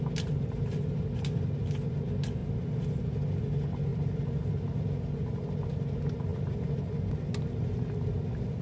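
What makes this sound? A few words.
fan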